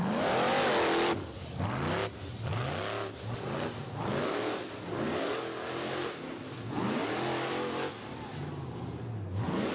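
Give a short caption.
Rock bouncer buggy's engine revving hard in repeated bursts.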